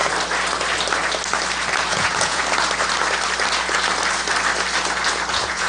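Room of people applauding, steady dense clapping from many hands. One sharp click stands out about a second in, over a steady low hum.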